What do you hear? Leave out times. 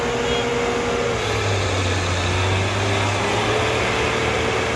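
Tractor engine running hard.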